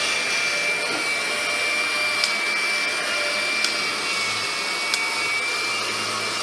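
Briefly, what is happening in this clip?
1989 Kirby G4 Tech Drive upright vacuum cleaner running while being pushed over carpet, with a steady high-pitched whine over its motor hum.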